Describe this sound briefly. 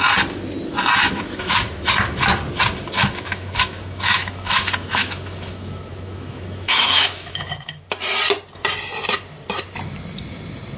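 Chef's knife chopping pork on a cutting board.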